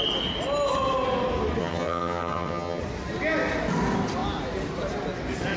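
Unclear voices of spectators and coaches talking and calling out in a gymnasium, with a short high whistle blast just after the start and a dull thud about three and a half seconds in.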